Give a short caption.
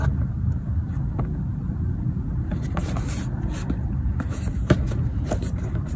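Hands handling and turning a cardboard product box: fingers rubbing and scraping on the cardboard, with scattered light taps.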